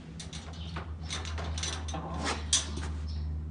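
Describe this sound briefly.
Chickens giving a few short, high chirps.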